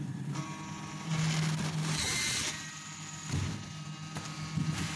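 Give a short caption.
Automatic floor-wiper assembly machine cycling: a low motor hum that swells in stretches.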